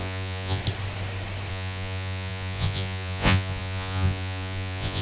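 Computer mouse clicking several times, mostly in quick pairs, with the loudest click near the middle, over a low steady hum.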